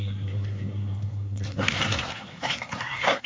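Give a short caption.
Hands scrubbing steel lids in a pot of soapy water: swishing and splashing, with small knocks of metal.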